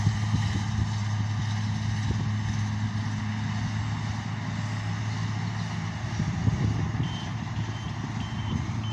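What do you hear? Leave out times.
New Holland T7.200 tractor engine running steadily at working revs, pulling a McHale Fusion 2 baler-wrapper as it bales silage, with the odd knock from the machinery.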